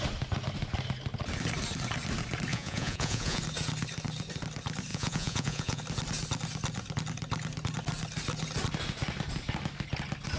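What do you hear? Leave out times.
Speed bag being punched in a fast, continuous rattle of quick impacts as the bag rebounds off its platform, over a steady low hum.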